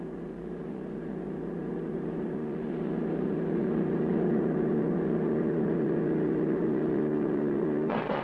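Vehicle engine running at a steady, unchanging pitch and growing gradually louder. It is cut off near the end by a short burst of noise.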